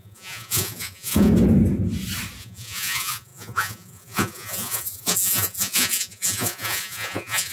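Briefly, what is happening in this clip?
A roller blind being handled and hung: rustling and clattering of the blind and its cord.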